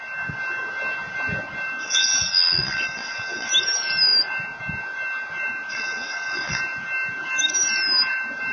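A bird gives three short whistled calls that slide downward in pitch, over a steady faint high-pitched hum.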